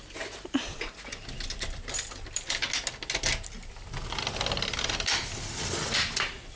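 Irregular light clicking and scraping of a small oodle dog's claws on a concrete porch and against a metal security screen door, with one louder knock about five seconds in.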